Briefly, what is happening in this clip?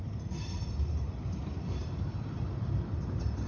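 Freight train rolling past at a road crossing.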